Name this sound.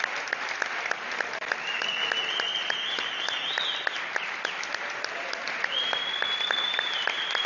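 applause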